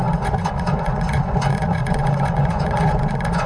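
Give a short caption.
Engine of a 1950 Dodge pickup race truck running steadily at track speed, heard with rushing wind and a fast, light rattling throughout.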